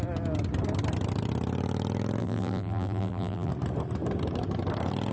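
Motorcycle engine pulling hard under acceleration: its pitch rises, then drops abruptly about two and a half seconds in as it shifts up a gear, and it starts climbing again near the end.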